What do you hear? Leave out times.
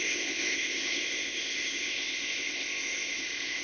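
Abrasive blasting in a blast cabinet on a small rusty steel stapler part: a steady loud hiss of air and grit.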